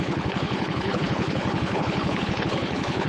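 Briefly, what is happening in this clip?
Motorcycle engine running steadily while the bike is ridden along a rough dirt track.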